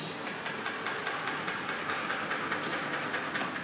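Bakery machinery running with a fast, steady clatter of many small knocks over a continuous mechanical noise.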